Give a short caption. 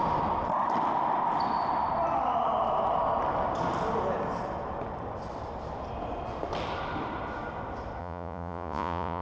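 Racquetball rally: the rubber ball cracks off racquets, the walls and the hardwood floor in irregular sharp hits, each ringing briefly in the enclosed court.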